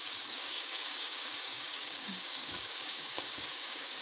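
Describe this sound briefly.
Flour-coated shrimp deep-frying in hot oil in a wok: a steady sizzling hiss with a few faint pops.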